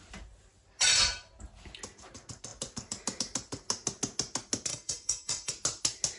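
Flour being sieved: a hand repeatedly taps a stainless steel mesh sieve, making rapid light knocks at about five or six a second to shake the flour through. A single louder knock comes about half a second in.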